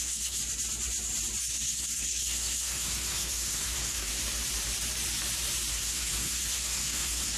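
Pressure cooker's weight valve letting out steam in a fast, pulsing hiss; about two and a half seconds in this gives way to an even sizzle of chopped onions frying in a pan.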